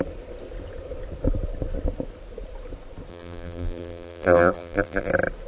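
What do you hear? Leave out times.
Muffled sound picked up by a camera held underwater: a steady faint hum over a low rumble of water, with scattered clicks and knocks.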